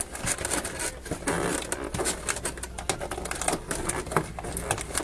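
Fingers picking and scratching at a stuck cardboard advent-calendar door, a rapid run of small clicks, scrapes and cardboard rustles.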